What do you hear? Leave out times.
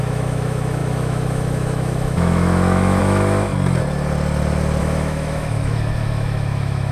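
Yamaha XSR 155 motorcycle's single-cylinder four-stroke engine and exhaust on the move. It runs at a steady note.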